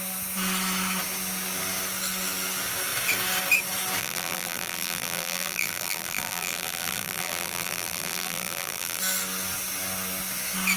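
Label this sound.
CNC router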